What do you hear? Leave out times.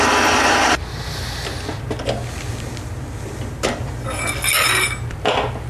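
MX-180D mini metal lathe running under a cut with a steady whine.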